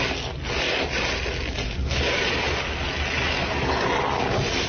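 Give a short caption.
Wet squelching and crackling of thick detergent lather as rubber-gloved hands squeeze and rub a soaked sponge.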